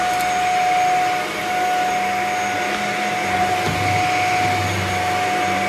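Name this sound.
vacuum cleaner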